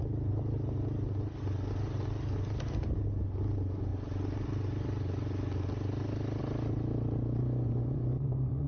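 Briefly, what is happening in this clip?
Single-cylinder Husqvarna 701 adventure motorcycle engine running under throttle on a dirt trail, its pitch stepping up and down as the rider changes speed and gears.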